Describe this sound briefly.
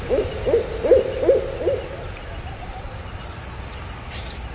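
Crickets trilling continuously in a steady high chirr.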